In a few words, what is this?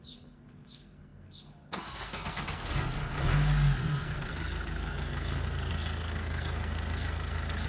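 diesel engine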